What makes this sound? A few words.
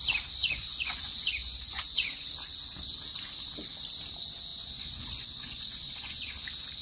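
insects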